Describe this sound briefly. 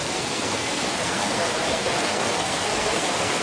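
Steady rush of hot-spring water running over the rocks where it crosses the trail.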